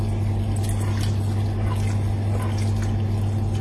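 Milk being poured gradually into a stainless saucepan of roux and vegetables to start a white sauce, a faint liquid sound over a steady low hum. A single sharp click just before the end.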